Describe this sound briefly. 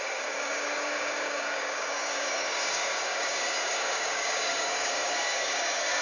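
Evolution R255SMS sliding mitre saw spinning up and its blade cutting through a beech board, a loud steady cut with a hissing high edge.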